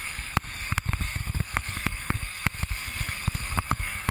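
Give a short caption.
Windsurf board planing fast over choppy water: a steady rush and hiss of water and spray under the hull, with wind buffeting the camera microphone in constant rapid gusts.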